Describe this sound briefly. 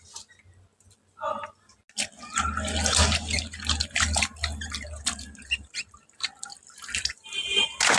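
Raw chicken pieces being washed by hand in a steel bowl of water: irregular splashes, squelches and drips.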